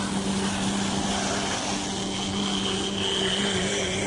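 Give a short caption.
Diesel pulling pickup truck's engine at full throttle dragging a weight-transfer sled.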